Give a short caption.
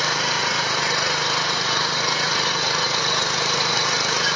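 Petrol power weeder (mini power tiller) engine running steadily under load, with its rotary tines churning through dry, clumpy soil.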